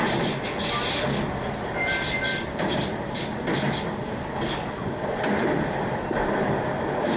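Meitetsu 1700 series electric train running: a steady rumble of wheels on the track, broken by several louder sharp clacks.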